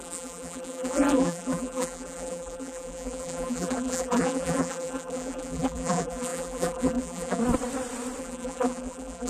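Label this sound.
honeybees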